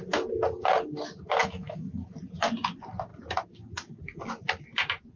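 Handling of an Audionic Supreme X-20 Bluetooth neckband and the moulded plastic tray of its box as the neckband is pulled out. About a dozen light, irregular clicks and rustles.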